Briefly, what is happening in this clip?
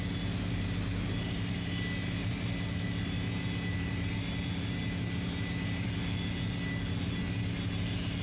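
Handheld electric car polisher running steadily while buffing paint: a steady high motor whine over a low hum.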